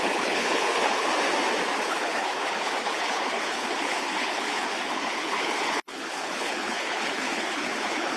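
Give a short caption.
Ocean surf breaking and washing toward shore, a steady rushing hiss of waves and whitewater.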